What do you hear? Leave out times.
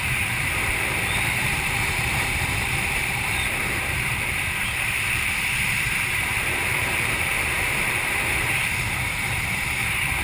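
Steady wind rushing over a GoPro camera during parachute canopy flight, an unbroken hiss with a low rumble underneath.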